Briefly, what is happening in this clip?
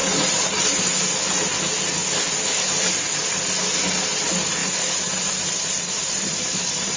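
Onions, tomatoes and green chillies sizzling in hot oil in a pot while stirred with a wooden spatula.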